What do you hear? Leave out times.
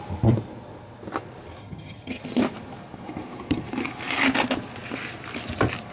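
Soft, scattered rustles and scrapes of hands working close to the microphone, with a couple of sharp clicks, as jute twine is wrapped around a foam pool-noodle sleeve on a wooden chair leg.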